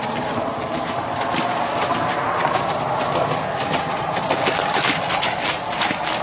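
Quarter Horse gelding's hoofbeats on snow-covered ground as it is ridden at a lope, a run of soft repeated strikes that grows louder from about the middle of the stretch.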